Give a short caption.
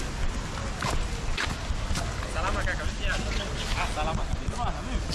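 Outdoor walking ambience.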